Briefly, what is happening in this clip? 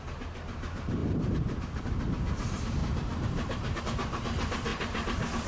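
Czechoslovak steam locomotive 464.202 pulling a passenger train away from a station, growing louder as it draws near.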